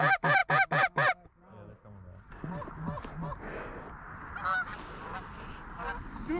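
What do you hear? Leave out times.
Goose honking.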